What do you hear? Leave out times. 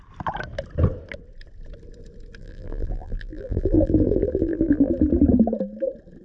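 Muffled water noise picked up by an underwater camera on a snorkelling diver: sloshing and gurgling, with scattered knocks and thuds.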